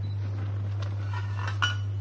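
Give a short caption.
Metal kettle and crockery clinking as they are handled on a wooden table.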